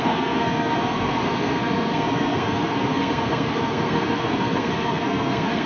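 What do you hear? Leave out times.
A steady machine-like hum: several held tones over a constant hiss, unchanging throughout.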